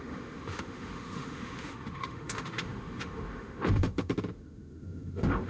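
Inside a car: a steady low engine and road rumble, with scattered light clicks and a few sharp thumps, the loudest about three and a half seconds in.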